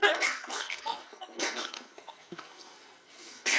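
Baby laughing in short bursts, with a few separate fits of laughter.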